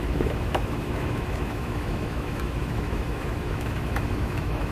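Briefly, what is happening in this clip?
Steady rain falling.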